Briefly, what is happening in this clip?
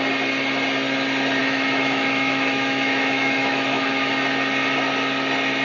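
Homemade spindle cutting machine running steadily with its spinning cutter disc, a constant motor hum and whine.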